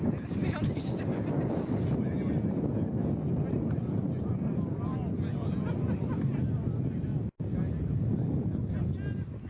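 Wind rumbling on a camcorder microphone, with faint voices of players talking in the background. The sound cuts out for an instant about three quarters of the way through, where the recording breaks.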